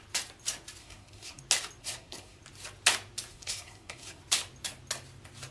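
Tarot cards being shuffled by hand: a run of irregular soft clicks and snaps, the sharpest about two, three and nearly four and a half seconds in, over a steady low hum.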